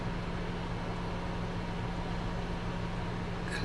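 Steady low hum inside a car's cabin, with one short click near the end.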